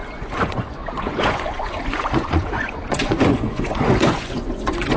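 Floodwater splashing and sloshing at irregular moments.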